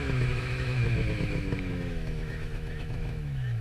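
Snowmobile engine running at a steady part throttle, its pitch dropping near the end as the throttle is let off.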